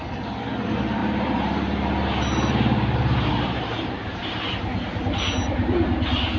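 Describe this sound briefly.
Refrigerator ice maker running its test cycle.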